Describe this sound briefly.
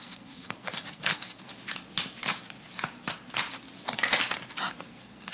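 A deck of tarot cards being shuffled by hand.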